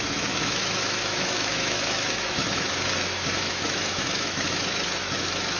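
Impact wrench hammering steadily on the GY6 engine's variator fan nut to break it loose, starting suddenly.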